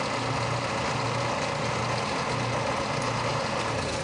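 Steady, loud hum and hiss of workshop machinery running, with a low hum that rises and falls slightly.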